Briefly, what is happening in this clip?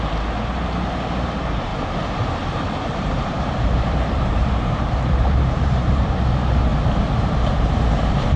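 Rushing river water with a four-wheel-drive ute's engine growing steadily louder as it drives through the river crossing towards the bank.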